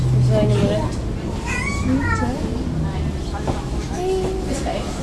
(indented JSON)
{
  "title": "Delft, Nederland - In the Sprinter",
  "date": "2012-11-06 15:40:00",
  "description": "Inside the Sprinter train between Rotterdam, Delft and Den Haag.\n(Zoom H2 internal mics)",
  "latitude": "52.00",
  "longitude": "4.36",
  "altitude": "2",
  "timezone": "Europe/Amsterdam"
}